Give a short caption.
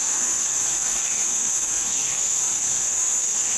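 A steady, high-pitched insect chorus.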